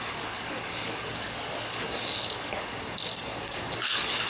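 Open-air ballfield background with insects chirping. About four seconds in comes a single sharp crack as the pitch arrives at the plate.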